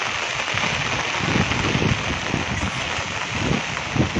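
Steady rain hissing, with gusts of wind buffeting the microphone in irregular low rumbles.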